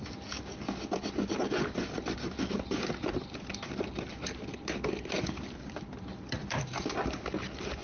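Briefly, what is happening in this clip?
Scissors cutting the packing tape on a cardboard box and the box being handled and opened: scrapes, rustling and scattered clicks.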